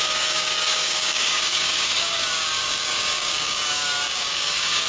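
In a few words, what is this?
angle grinder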